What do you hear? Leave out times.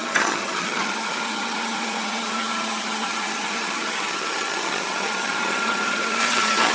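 Proscenic 820S robot vacuum running with a steady motor and suction hum, with a few brief clicks along the way.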